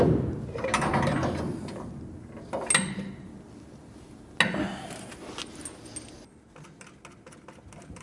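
Metal hand tools and shock hardware clanking against the truck's front suspension while a shock absorber is bolted in: three sharp metallic strikes with a ringing tail, a clatter after the first, then a run of quick light clicks near the end.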